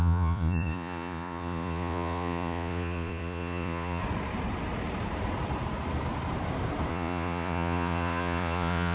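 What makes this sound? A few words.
bus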